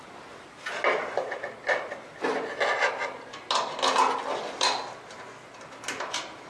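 Flap torque tube being pushed through the wing-rib holes and bearing supports by hand: scraping and light metal knocks and clicks, bunched from about a second in to about five seconds in, with a few lighter clicks near the end.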